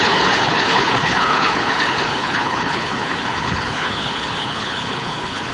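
Subway train running away along elevated track, its rumble fading steadily, with a short faint beep about a second in.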